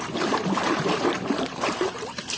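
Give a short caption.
Water splashing and trickling as a toy is washed by hand, with many small knocks and splashes.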